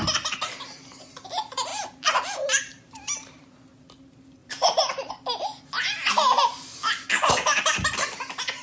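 A toddler laughing hard in repeated bursts, with a lull about three and a half seconds in before the laughter picks up again. A couple of soft, low thumps come through, one just after the start and one near the end.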